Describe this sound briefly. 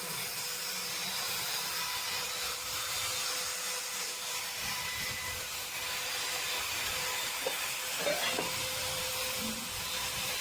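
Handheld die grinder running steadily with a small bit against the Honda CD Dawn's aluminium engine case, polishing it.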